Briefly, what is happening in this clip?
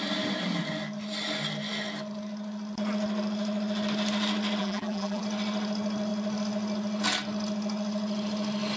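Wood lathe running with a steady motor hum while a hand-held turning chisel cuts the spinning wood, a continuous scraping of shavings coming off. The cutting breaks off briefly several times as the tool lifts from the wood.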